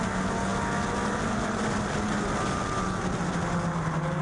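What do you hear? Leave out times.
Onboard sound of a Mini Stock race car's four-cylinder engine running hard under racing load.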